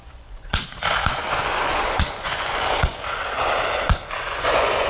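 Five shotgun shots from the line of guns, irregularly spaced over about three and a half seconds, each followed by a long rolling echo.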